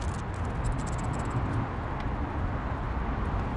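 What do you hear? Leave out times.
Steady rustling and scraping close to the microphone while the fuel rail's 12 mm bolts are worked loose in the engine bay.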